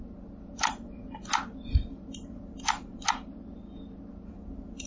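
Computer mouse left button clicking: several short, sharp clicks at uneven intervals, a couple in quick pairs, over a faint steady hum.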